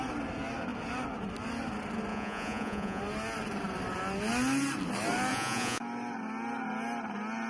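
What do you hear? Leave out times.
Snowmobile engines held at high revs as the sleds skim across open water, the pitch wavering up and down continuously, with a rush of spray noise.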